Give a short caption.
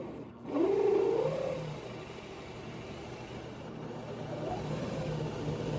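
Corded power drill with a hole saw cutting a round hole through the plastic top of a water tank. It runs in several short bursts, its motor pitch bending up and down as the saw bites.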